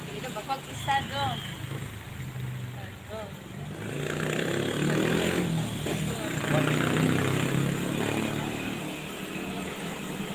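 A vehicle engine's low rumble that swells from about four seconds in, peaks around seven seconds and eases off near the end, with a few brief bits of speech about a second in.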